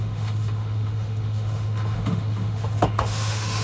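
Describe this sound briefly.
A steady low hum.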